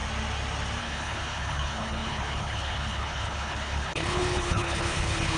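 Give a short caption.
Truck-mounted crane's engine running steadily.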